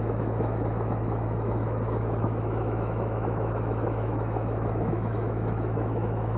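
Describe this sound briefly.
Water pouring steadily from a pipe outlet into a reservoir, an even rushing, over a constant low hum.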